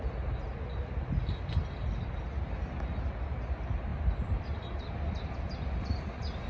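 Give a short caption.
Small birds chirping again and again over a steady low rumble.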